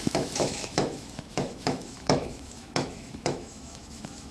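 Marker pen writing on a whiteboard: a string of short stroke sounds, about two a second, as letters are drawn.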